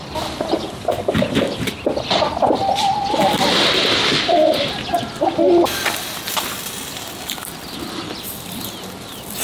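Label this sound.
chicken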